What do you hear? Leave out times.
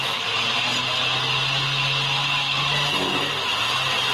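Band sawmill's blade cutting lengthwise through a log of salam hardwood. A steady, loud, high-pitched rasp rides over the low hum of the saw's drive.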